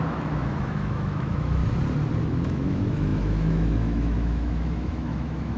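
Road traffic: a car's engine and tyres passing on the street, a low steady rumble that grows a little louder past the middle.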